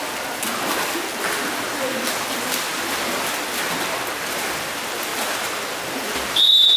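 Water splashing and the general wash of an indoor pool hall, then, near the end, one loud, high referee's whistle blast lasting under a second.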